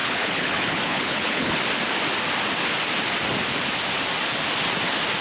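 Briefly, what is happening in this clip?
Ocean surf breaking and washing up the beach, a steady rush of waves.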